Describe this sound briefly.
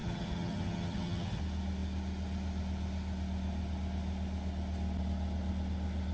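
Case TV450 compact track loader's diesel engine running steadily with a pallet load raised on its forks.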